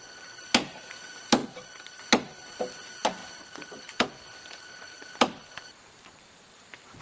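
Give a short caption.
Machete chopping into the edge of a wooden floor plank.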